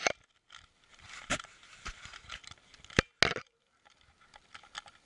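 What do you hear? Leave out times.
Handling noise from a GoPro strapped to a dog's neck: sharp clicks and knocks with scraping and rustling as the camera rubs against fur and collar while the dog moves.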